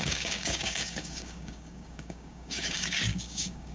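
A plastic-and-card fishing lure package being handled, crinkling with sharp clicks, in two bouts: through the first second and again around three seconds in.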